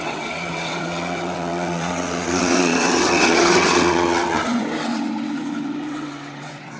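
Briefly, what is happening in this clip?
Polaris Sportsman ATV engine pulling up a snowy hill under steady throttle.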